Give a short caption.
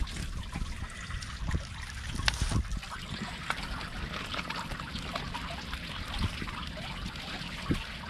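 Water trickling and dripping from a wet fishing net heaped with water weeds and fish, with scattered small crackles and a low, uneven rumble.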